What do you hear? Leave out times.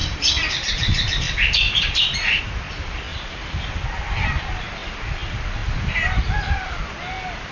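Birds calling in a palm tree.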